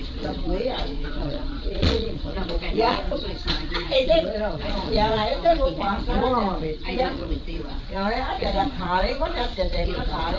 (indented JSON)
{
  "title": "北寮村, Huxi Township - A group of elderly tourists",
  "date": "2014-10-21 15:14:00",
  "description": "A group of elderly tourists",
  "latitude": "23.60",
  "longitude": "119.67",
  "altitude": "7",
  "timezone": "Asia/Taipei"
}